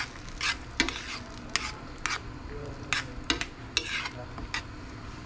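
A spoon stirring simmering tomato sauce in a stainless steel frying pan: short scraping strokes against the pan, about one every half second, over a steady bubbling simmer. The strokes stop about four and a half seconds in, leaving the simmer.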